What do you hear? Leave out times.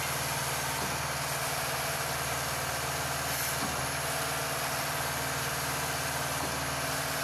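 Concrete pump truck's diesel engine running steadily while it pumps concrete through the hose.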